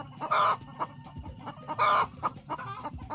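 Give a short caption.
Domestic chickens calling.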